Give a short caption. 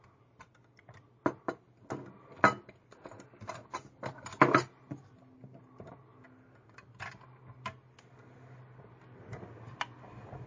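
Scattered plastic clicks and knocks of a toy front-loader garbage truck and toy dumpster being handled and rolled on a wooden floor, over a low steady hum.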